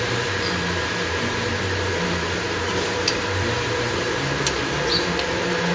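Steady fan-like machine hum, with a few faint light clicks of steel pieces being handled.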